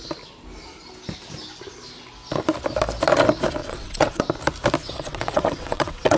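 Clutch plates being fitted into the clutch basket of a Yamaha DT125 two-stroke engine. It is quiet at first, then from about two and a half seconds in comes a run of irregular sharp clicks and knocks as the plates are handled.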